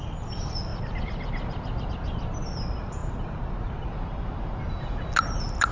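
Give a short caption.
Outdoor ambience fades in: a steady low rumble with faint bird chirps.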